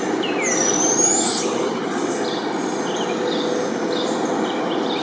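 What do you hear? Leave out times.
Small birds chirping and calling over steady background noise.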